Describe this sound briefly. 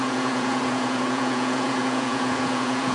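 Steady, unchanging hum with a constant hiss, like a fan or household appliance running.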